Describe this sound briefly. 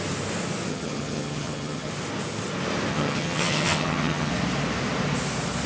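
Paint spray gun hissing.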